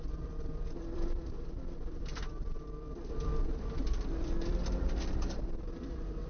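Toyota Corolla Levin's 4A-GE four-cylinder engine heard from inside the cabin under hard driving, its revs climbing and dropping back several times through gear changes over a steady low rumble. Gravel clatters sharply against the underbody, most densely in the second half.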